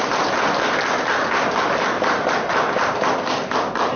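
A small congregation applauding: many people clapping steadily together.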